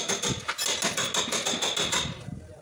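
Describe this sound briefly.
Hammer driving a chisel into the sheet steel of a car's damaged rear body panel, cutting it free: runs of quick, ringing metal-on-metal strikes with short pauses.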